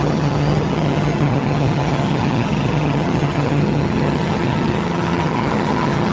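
Busy street traffic: a steady noise of cars and a pickup truck driving past.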